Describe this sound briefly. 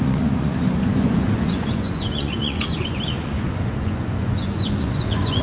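Small birds chirping in three quick clusters of short descending notes over a steady low rumble of outdoor background noise.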